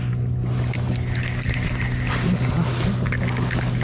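Scattered clicks and rustling from a spinning rod and reel as a crappie is reeled in, over a steady low hum.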